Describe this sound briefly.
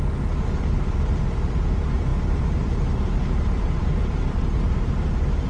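Steady low rumble of motor vehicle engines running at idle.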